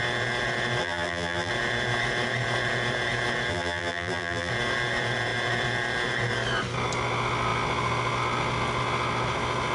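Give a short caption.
KitchenAid Classic tilt-head stand mixer switching on and running steadily, its paddle beating thick cream-cheese cheesecake batter: a motor-and-gear whine over a low hum.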